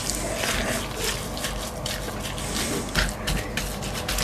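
Gloved hands squishing and turning diced raw chicken in a stainless steel bowl to work in the seasoning: faint wet squelches and rustles with a few small clicks.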